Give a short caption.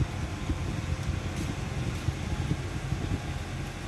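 Nissan car engine running with the car parked, its speed easing down from about 2,000 rpm toward 1,500 rpm as a steady hum.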